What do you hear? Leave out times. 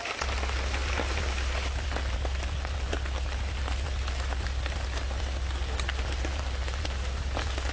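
Rain falling, with many single drops ticking on a surface over a steady hiss.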